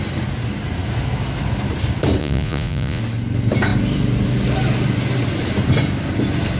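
A box being handled during unboxing: one sharp knock about two seconds in, then two lighter knocks, over a steady low rumble.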